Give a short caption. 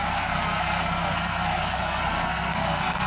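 Heavy diesel engine running steadily with a low, even hum.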